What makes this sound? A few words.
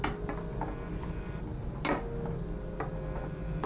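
spoon on glass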